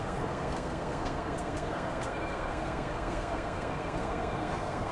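Steady airliner cabin noise inside an Airbus A380: an even low rush of air and machinery, with a faint thin high tone briefly in the middle.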